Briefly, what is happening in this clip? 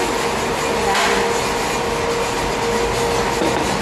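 Steady indoor room noise with a constant hum, broken by a few short clinks of a metal knife and fork against a plate.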